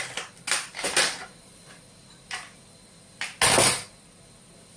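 Plastic microwave-rice pouch crinkling as clumped, stuck-together cooked jasmine rice is squeezed and shaken out of it, with several short rustles in the first second and a single louder, brief rustle about three and a half seconds in.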